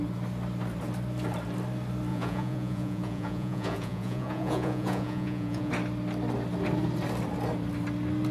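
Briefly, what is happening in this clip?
Kobelco SK200 hydraulic excavator running with a steady diesel drone as it digs, with a higher steady tone that drops out and returns several times. Scattered knocks and crunches come from the bucket working the soil.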